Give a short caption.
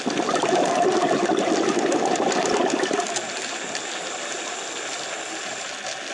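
Scuba diver breathing through a regulator.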